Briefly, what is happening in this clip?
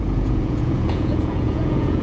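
Motorcycle engines running steadily at low road speed in slow town traffic, heard from a camera on one of the bikes.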